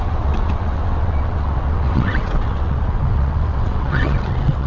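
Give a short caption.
Portable generator running with a steady low hum, with scattered knocks and clicks of handling.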